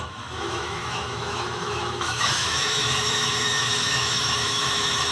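Power drill spinning a rewired LG washing-machine motor that is being used as a generator, starting with a click and running up. About two seconds in it steps up to a louder, higher-pitched run as the generator takes load, pushing about 3 amps into the batteries.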